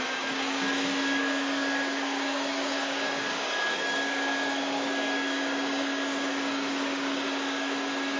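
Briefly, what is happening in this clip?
Bucket-top shop vacuum switched on, whining up to speed and running steadily as the suction for a vacuum-forming table.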